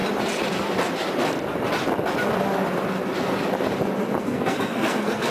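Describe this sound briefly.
San Francisco cable car running along its track, with a steady low hum and frequent clattering and clacking throughout.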